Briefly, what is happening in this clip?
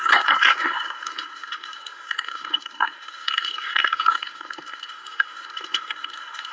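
Muffled underwater sound picked up through a camera's waterproof housing: water moving, with small scattered clicks and crackles.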